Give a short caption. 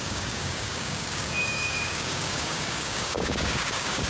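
Heavy rain pouring steadily onto pavement in a thunderstorm, slowly growing heavier, with a few sharp knocks.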